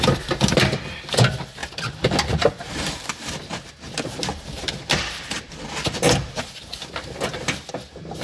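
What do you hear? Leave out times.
Hand work refitting the Gen 3 Prius's high-voltage battery cooling blower and its plastic housing.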